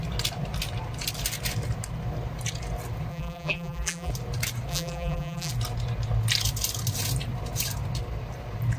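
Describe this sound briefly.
Two people eating by hand: quiet chewing and mouth sounds, with small scattered clicks as fingers pick at rice and food on a foil-lined tray, over a steady low hum.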